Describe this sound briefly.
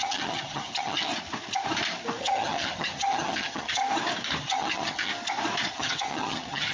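Old Ruston stationary engine running under load, driving a water pump by a flat belt.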